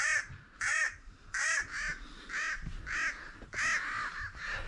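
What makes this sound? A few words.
crow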